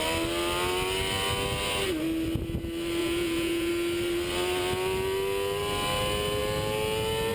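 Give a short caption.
Sport motorcycle engine running hard at high revs on track, its pitch rising and falling as the bike accelerates and slows through the corners.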